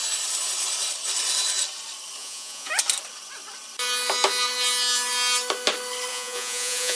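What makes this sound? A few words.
band saw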